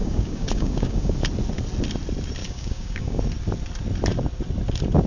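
Running footsteps on grass, about three thumps a second, over a steady low buffeting of wind on the microphone.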